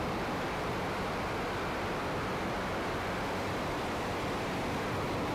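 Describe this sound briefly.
Honda CBR250R motorcycle at cruising speed: loud, steady wind rush over the GoPro microphone, with the engine running steadily underneath.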